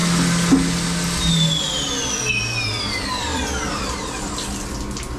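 CNC mill spindle running under flood coolant at the end of a chamfer toolpath. About one and a half seconds in it spins down, its whine falling in pitch over about three seconds, while the coolant keeps splashing.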